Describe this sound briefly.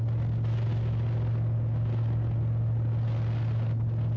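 Small plane's engine droning steadily, heard from inside the cabin: a loud, even low hum with rushing air noise that swells and fades above it.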